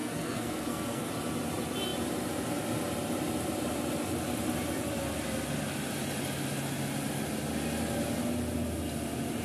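Yanmar AG600 combine harvester's diesel engine running steadily under load as it cuts and threshes rice, with the machine's cutting and threshing gear whirring along. The engine note changes a little about halfway through.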